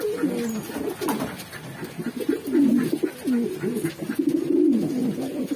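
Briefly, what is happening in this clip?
King pigeons cooing: a long run of low, repeated coos.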